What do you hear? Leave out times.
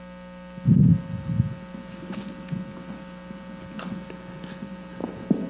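Steady electrical mains hum from the sound system.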